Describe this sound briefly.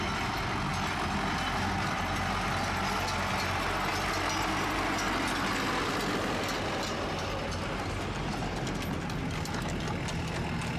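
Tractor engines running steadily as a column of tractors drives past, their pitch shifting gradually as machines come and go.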